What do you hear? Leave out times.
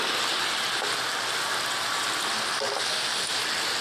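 Chicken and artichoke hearts sizzling steadily in a hot frying pan, with a few sharp clicks of metal tongs against the pan as the food is turned.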